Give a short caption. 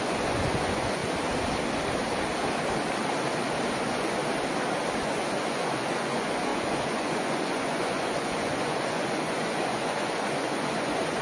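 Shallow mountain stream rushing and splashing down a channel of bare rock, a steady, even sound of running water.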